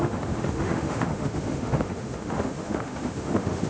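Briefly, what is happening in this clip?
Wind buffeting the microphone held out of a carriage window, over the steady rush and rattle of a steam-hauled train running at speed.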